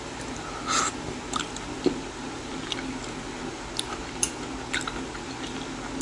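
A person chewing a mouthful of saucy battered ginger chicken: soft, wet mouth clicks and smacks, irregular, roughly every half second, over a faint steady hiss.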